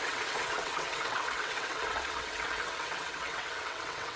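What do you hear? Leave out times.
Yogurt-marinated chicken sizzling as it goes into hot ghee, loudest as it lands and slowly dying down.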